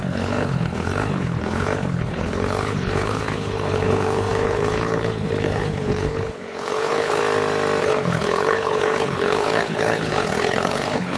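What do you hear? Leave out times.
Kawasaki pit bike's small single-cylinder engine running hard during a wheelie.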